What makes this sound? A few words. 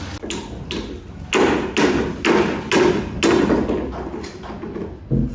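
formwork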